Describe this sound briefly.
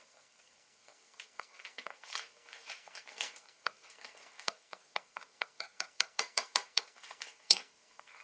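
A spoon stirring tempura flour and water into batter in a ceramic bowl.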